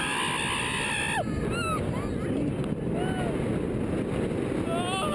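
Steel roller coaster ride heard from a rider's seat: a steady rush of wind and rumble of the train on the track, with a rider screaming for about two seconds at the start, the scream falling away, then a few short whoops and yells.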